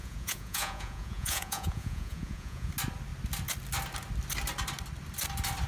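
Ferro rod fire starter struck with a metal striker: about a dozen short, sharp scrapes at uneven intervals, throwing sparks onto twine tinder to light a fire.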